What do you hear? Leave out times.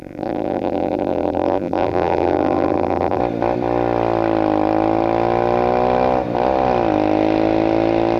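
2017 SSR SR125 pit bike's single-cylinder four-stroke engine pulling away under throttle.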